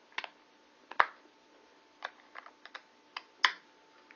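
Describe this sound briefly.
Plastic casing and AA batteries of an Intek MT-5050 handheld radio being handled: an irregular run of small clicks and knocks.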